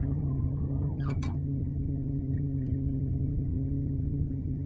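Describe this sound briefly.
Steady low rumble and hum inside a car cabin.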